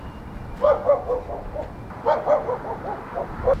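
A dog giving short yips and whines in three brief clusters: about a second in, around two and a half seconds, and again near the end.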